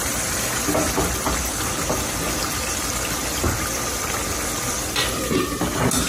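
Egg curry simmering in a metal karahi, a steady bubbling with a few light clinks. Near the end a metal lid is set onto the pan with a couple of sharp clanks.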